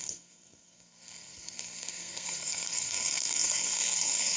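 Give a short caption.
Coil of a Genesis-style rebuildable vape atomizer (0.8-ohm 28-gauge coil on a rolled stainless mesh wick) sizzling as it is fired and the e-liquid boils off.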